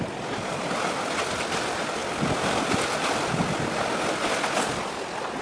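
Wind buffeting the microphone over a steady wash of sea waves.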